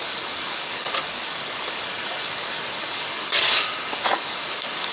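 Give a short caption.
Thin beef slices sizzling on a wire-mesh grill over charcoal.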